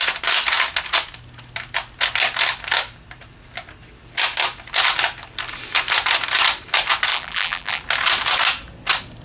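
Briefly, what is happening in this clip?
3x3 Rubik's Cube turned one-handed at speed: bursts of rapid plastic clicking from the layer turns, broken by short pauses.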